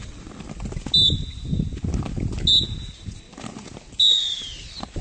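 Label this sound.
whistle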